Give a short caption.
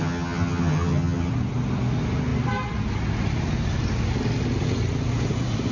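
Steady roadside traffic noise: the engines of passing cars and motorcycles.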